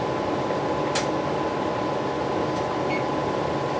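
Steady whir of a kitchen fan, with a faint constant high hum and a single light click about a second in.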